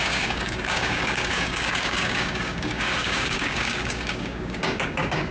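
Rustling, scraping kitchen handling noise from adding seasoning to a bowl of batter and working it in, ending in a quick run of sharp taps about four and a half seconds in.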